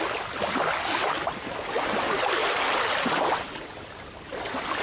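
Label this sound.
waves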